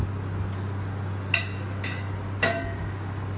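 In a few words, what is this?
cookware clink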